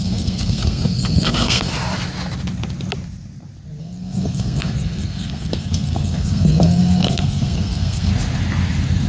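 Tennessee Walking Horse moving along a dirt trail in its saddle gait: soft hoofbeats with a few sharp clicks. A fast, steady high-pitched ticking, about four or five a second, runs under it. The sound briefly drops away about three seconds in.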